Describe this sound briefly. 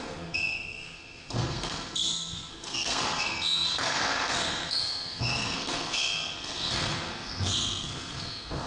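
A squash rally.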